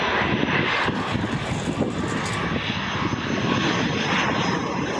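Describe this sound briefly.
Airbus A330 twin jet engines on final approach with gear down, passing low overhead.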